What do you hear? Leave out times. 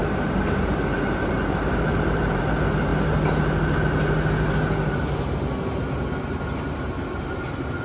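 Alsthom 4152 diesel-electric locomotive pulling a passenger train slowly out of the station, its engine running with a steady drone and a higher whine. It grows louder as the locomotive draws level and passes.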